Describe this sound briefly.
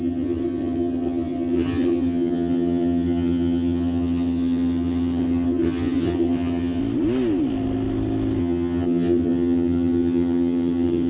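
Dirt bike engine running steadily at cruising speed.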